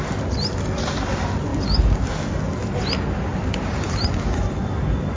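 Lumps of soft sand-cement mix crushed and crumbling in bare hands, loose sand falling, with a low thump about two seconds in. A bird repeats a short rising chirp about once a second.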